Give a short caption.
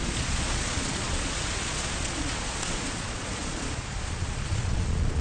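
Wind blowing hard, a steady rushing noise with a low, uneven rumble of gusts hitting the microphone.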